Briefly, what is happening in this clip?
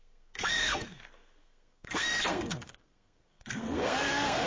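FPV quadcopter's brushless motors giving three short full-power bursts in crash-flip (turtle) mode, each a high whine that falls away as the props spin down, trying to flip the upside-down drone back over.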